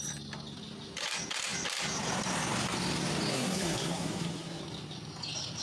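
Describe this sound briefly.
Cordless impact wrench on a motorcycle clutch, run in short bursts.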